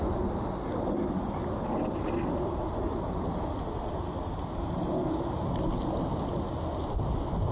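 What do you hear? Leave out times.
Steady low rumble of wind on a body-worn camera's microphone.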